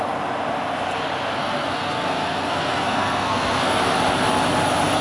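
Loaded Scania timber truck driving along a snowy road: a steady engine hum with tyre and road noise, growing slightly louder as it approaches.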